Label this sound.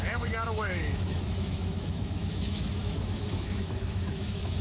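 freight train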